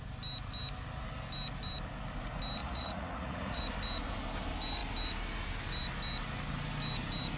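A DJI drone controller beeping in pairs of short high beeps, about one pair a second: the alert that the drone is auto-landing. The beeps sound over a steady hum of the drone's propellers as it descends close by.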